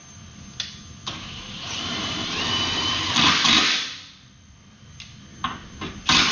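Cordless impact wrench spinning a Prius subframe bolt for a few seconds, hammering hardest near the end of the run, then a second short burst; a few sharp metal clicks of the socket on the bolts in between.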